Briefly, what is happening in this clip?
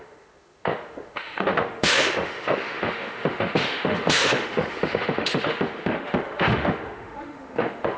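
Sustained gunfire.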